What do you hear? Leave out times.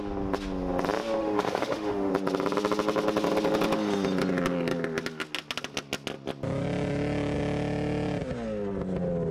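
Arctic Cat 440cc twin-cylinder two-stroke snowmobile engine in a homemade motorcycle, revving up and down under riding and going choppy for a moment.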